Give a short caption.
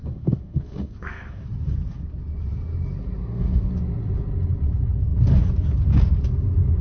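Inside the cabin of a 2016 Maruti Suzuki Ciaz driving over a rough road: a steady low rumble with scattered knocks and rattles. The mechanic hears these as a rattling body noise and a small suspension noise that he suspects comes from a brake caliper.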